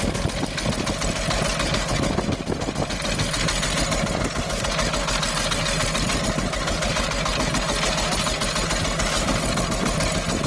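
Small fishing boat's engine running steadily with a fast, even chugging, under a rushing noise of wind and water at sea.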